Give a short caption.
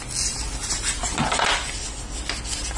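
Pages of a glossy magazine being handled and turned: soft, irregular paper rustles and swishes, a dozen or so spread through the stretch.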